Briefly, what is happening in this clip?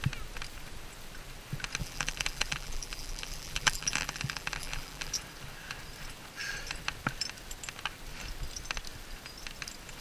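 Irregular clinks and scuffs of a climber moving up a rock crack: climbing gear jangling on the harness, and hands and rock shoes scraping the rock, over a low steady rumble.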